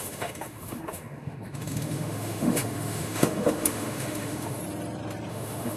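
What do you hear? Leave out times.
A boat's engine running steadily.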